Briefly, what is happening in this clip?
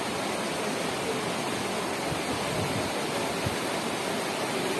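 Waterfall and water cascading over rock ledges make a steady, even rush.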